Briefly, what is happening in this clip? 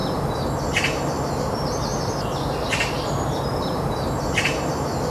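Woodland ambience.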